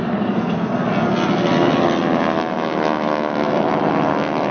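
A formation of Harvard trainers flying past, their radial engines and propellers running together. The pitch glides slowly as they pass, and the sound grows louder over the first two seconds.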